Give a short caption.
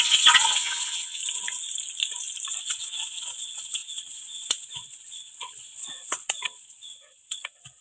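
Sliced onions dropped into hot oil in a wide aluminium pot over a wood fire.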